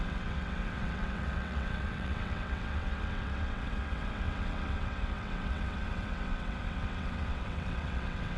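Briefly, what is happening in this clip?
Kolb FireFly ultralight's engine and propeller running steadily in flight, the pitch dipping slightly and coming back up a few times, over a low rumble.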